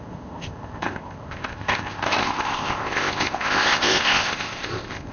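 Paper mailing envelope being torn open and crumpled by hand: a sharp snap about a second in, then rustling and tearing that grows loudest near the end.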